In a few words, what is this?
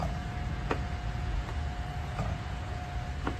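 tomatoes in skillet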